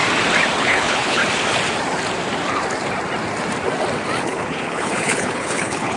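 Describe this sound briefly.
Ocean surf washing over the shallows, a steady rushing, with wind on the microphone.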